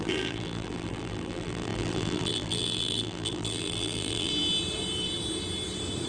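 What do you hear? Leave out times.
Inside a city bus moving through traffic: a steady engine and road rumble.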